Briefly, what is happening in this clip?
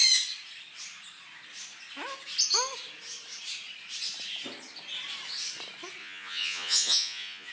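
A macaw in its cage giving scattered short, harsh squawks and chatter.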